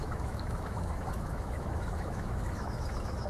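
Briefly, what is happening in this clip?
Eurasian beaver gnawing and chewing on twigs: small crunching clicks over a steady rushing background, like running water.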